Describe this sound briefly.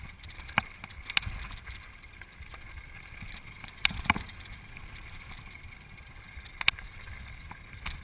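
Mountain bike riding fast down a dirt and gravel trail: the bike rattles, with frequent sharp clicks and knocks over bumps and tyres crunching, plus rushing noise.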